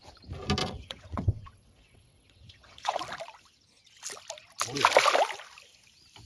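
A hooked bass thrashing at the surface right beside the boat as it is reached for by hand: water splashing in three separate bursts, the loudest about five seconds in.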